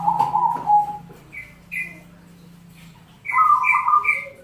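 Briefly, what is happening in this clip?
Zebra dove (perkutut) cooing.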